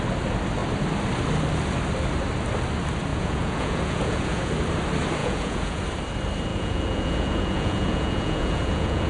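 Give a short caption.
Steady rumble and rushing noise of a river boat underway: engine drone with water and wind noise.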